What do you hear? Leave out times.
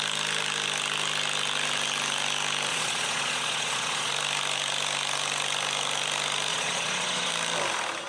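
Stock garden tractor's engine running hard under load at a steady pitch as it pulls a weight-transfer sled.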